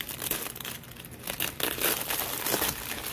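Clear plastic shrink-wrap crinkling and tearing in irregular crackles as it is cut with scissors and pulled off a box.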